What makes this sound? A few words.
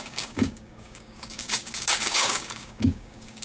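card pack wrapper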